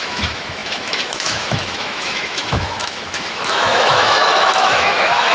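Sharp racket strikes on a shuttlecock and dull footfalls on the court during a badminton rally. From about three and a half seconds in, the arena crowd cheers and applauds, growing louder, as the rally ends.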